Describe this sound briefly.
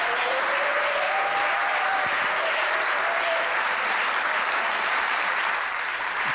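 An audience clapping steadily and at length.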